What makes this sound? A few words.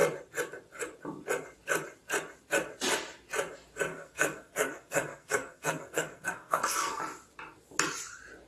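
scissors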